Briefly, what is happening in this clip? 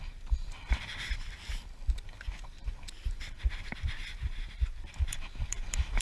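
Wind rumbling on an action-camera microphone, with scattered clicks and scrapes of rod and line handling, and a few spells of heavy breathing.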